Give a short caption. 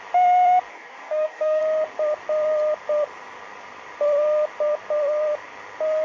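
Morse code (CW) heard through a WWII German Torn.Fu.b1 radio receiver.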